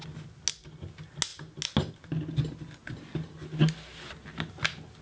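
Sharp, irregular clicks and cracks of a sonically welded plastic laptop battery case being pried apart along its split line with a small flat screwdriver, about ten snaps spread over several seconds.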